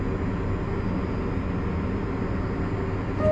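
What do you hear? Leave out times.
Steady rumble and hum of an R62A subway car in a tunnel.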